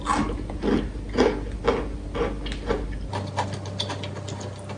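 A person chewing a mouthful of chocolate chip cookie: faint, regular chews about two a second.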